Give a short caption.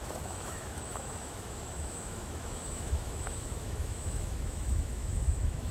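Woodland insects trilling on one steady high pitch.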